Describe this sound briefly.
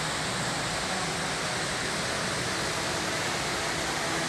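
Steady, even rush of an indoor waterfall pouring down a rock wall.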